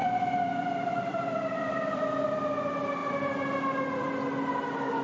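Fire ladder truck's siren wailing: one long, slow fall in pitch that turns and starts rising again near the end, over a steady low drone.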